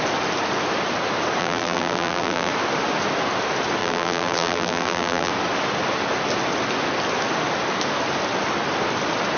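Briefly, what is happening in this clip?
Steady light rain falling: an even, unbroken hiss with scattered sharper drop ticks.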